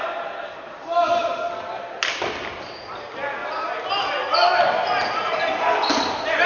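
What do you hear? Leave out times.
Players calling and shouting across a gymnasium, echoing in the hall, with dodgeballs bouncing and smacking on the hardwood court.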